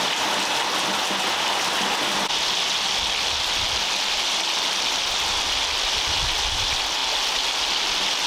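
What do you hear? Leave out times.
Food frying in hot oil in a pan: a steady, loud sizzle that shifts slightly in tone a few times.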